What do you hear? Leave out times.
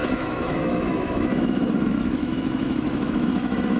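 Off-road motorcycle engine under way, its pitch rising and falling again and again as the throttle opens and closes over the track.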